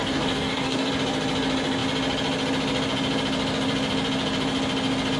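Bosch diesel injection pump test bench running steadily, turning an in-line injection pump: a constant mechanical hum with a fast, even beat.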